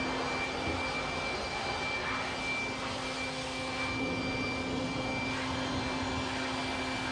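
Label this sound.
air blower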